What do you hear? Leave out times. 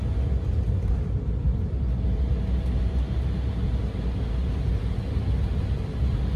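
Cabin noise of an Embraer E175 rolling along the runway just after landing: a steady low rumble from the wheels and its underwing turbofan engines, with a faint steady whine.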